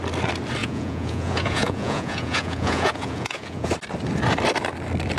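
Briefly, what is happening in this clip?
Steel shovel blade digging slowly into rocky, gravelly soil: irregular scrapes and crunches of the blade against stones and dirt, over a steady low hum.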